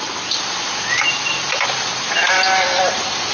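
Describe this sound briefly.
Hands handling a glued-up wooden box on a workbench: a few sharp taps and clicks.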